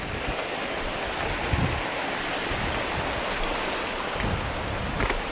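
Mountain creek rushing over rocks, a steady even hiss of water, with a few short low thumps.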